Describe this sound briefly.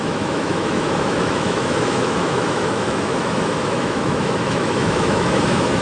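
Ocean surf breaking and washing over rocks: a steady rush of white water that swells now and then as waves come in.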